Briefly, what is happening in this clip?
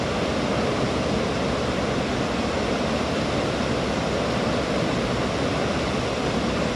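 Water pouring over a wide, low dam spillway onto a rocky riverbed: a steady, unbroken rush of falling water.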